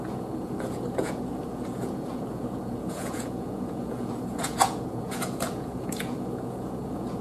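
Close-up eating sounds: chewing, with a few sharp clicks of a metal fork picking food off a plate, the loudest cluster about four and a half to six seconds in.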